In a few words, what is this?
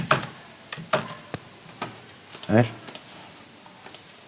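computer keyboard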